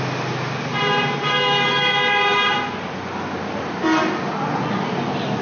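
A vehicle horn honking, one steady held tone lasting about two seconds, then a brief second sound about a second later, over a steady hum of traffic.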